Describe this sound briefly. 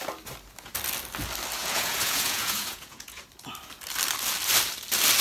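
Thin plastic wrapping bag crinkling as a speaker is lifted out of its box and the bag is pulled off it, in two stretches.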